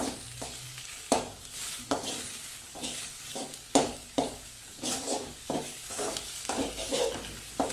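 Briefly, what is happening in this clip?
Eggs frying in an aluminium kadai while they are stirred and scrambled with a metal spoon: repeated scrapes and knocks of the spoon against the pan over a steady sizzle.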